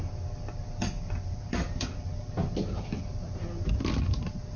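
Scattered light clicks and knocks at irregular intervals, the sharpest about a second in and two close together a little later: hands handling the black metal case of a DIY battery power bank and the items around it on the workbench.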